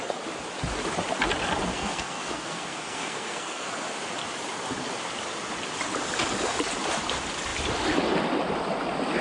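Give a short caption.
River water rushing and rippling past a kayak as it is paddled down a shallow rocky river, with the splash of paddle strokes now and then.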